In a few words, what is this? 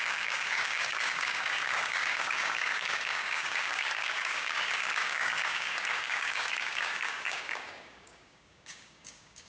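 applause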